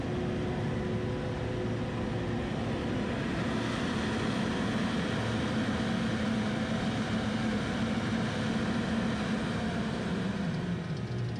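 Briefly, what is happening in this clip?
Diesel engines of farm machinery running steadily.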